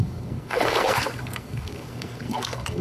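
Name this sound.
water splash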